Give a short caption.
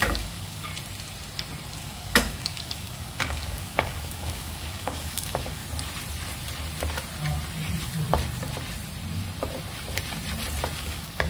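Hot oil sizzling in a kadai as a tempering of dried red chillies, garlic, chana dal, urad dal, mustard and cumin seeds fries and is stirred with a spatula, with scattered sharp pops and crackles through the steady hiss.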